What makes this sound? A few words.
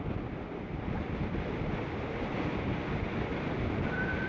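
wind noise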